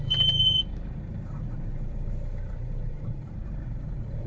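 Mahindra Bolero pickup's diesel engine running steadily on the road, with a short, loud, high-pitched beep about half a second in.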